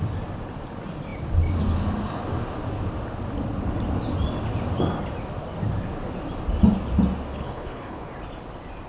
Around Noon on a hot day in a shady spot by the river Tauber. Recorded with an Olympus LS 12 Recorder using the built-in microphones .Recorder was placed underneath the bike-path-bridge. The soft murmur of the river can be heard and numerous birds singing and calling. Bicycles and small motorbikes passing over the bridge. Bikers talking. A local train passing by on the railway next to the river. In the end a person with a dog appears to cool down in the shallow water.